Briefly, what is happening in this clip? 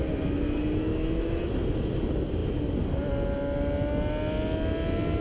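Sport motorcycle engine under way over heavy wind rush.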